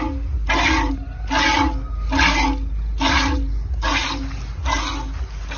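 Goat being hand-milked: jets of milk squirting into a steel pot partly full of milk, one hissing spurt a little more than once a second in a steady rhythm.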